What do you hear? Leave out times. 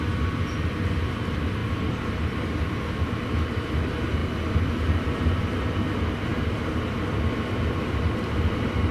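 Diesel train running, a steady low engine drone with rail noise.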